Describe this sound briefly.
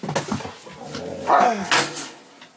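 Two dogs play-fighting and mouthing each other, growling in short repeated bouts.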